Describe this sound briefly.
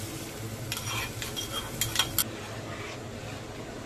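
Cooking-pot sounds: a steel plate lid is handled on an aluminium pressure-cooker pot and a spoon stirs thick bhaji.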